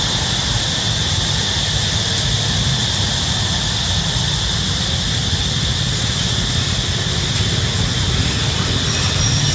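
Steady chorus of forest insects, a continuous high-pitched buzz, over a low background rumble. A single sharp click near the end.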